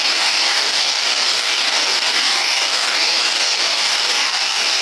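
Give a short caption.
Fuse-making machine running, its belt-driven spindles and thread bobbins turning: a steady high hiss with no distinct beat.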